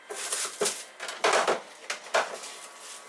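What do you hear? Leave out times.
Kitchen handling sounds: light clicks and clinks of things being moved and set down.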